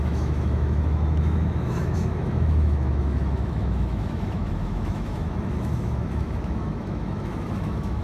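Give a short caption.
New Flyer XDE40 diesel-electric hybrid bus heard from inside while under way: a steady low drivetrain rumble and road noise that swell and ease several times.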